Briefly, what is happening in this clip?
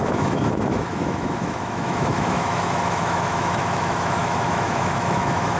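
Diesel locomotive of a stopped passenger train idling steadily: a constant low hum with a thin steady whine over it.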